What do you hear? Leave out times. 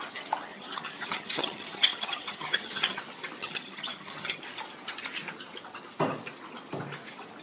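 Scattered light clicks and scuffs of dogs' claws and paws on a hard tiled floor.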